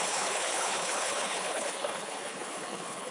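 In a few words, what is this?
waterfall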